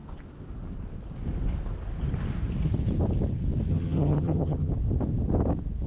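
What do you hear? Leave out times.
Wind buffeting the camera microphone outdoors, a low rumbling noise with irregular gusts.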